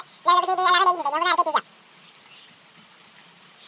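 A high-pitched human voice speaking or calling in two short stretches over the first two seconds, then only faint background noise.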